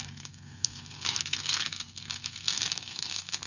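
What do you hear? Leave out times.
Clear plastic cover film on a diamond painting canvas crinkling and rustling as hands rub and smooth it, with short lulls.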